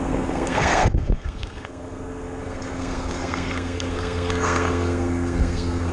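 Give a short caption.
An engine drones steadily, its pitch slowly drifting, with two sharp knocks.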